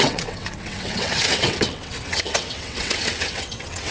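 Clear plastic bag crinkling as spiny lobsters are tipped out of it into a stainless steel bowl, with many small clicks and scrapes of shell against the metal.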